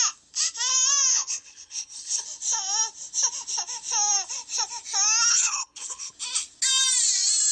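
A baby crying in a string of high, wavering wails, the last one long and held before it cuts off suddenly.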